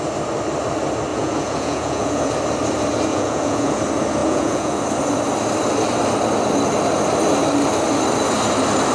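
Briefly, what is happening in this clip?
Alsthom diesel-electric locomotive approaching slowly and drawing into the station with its train.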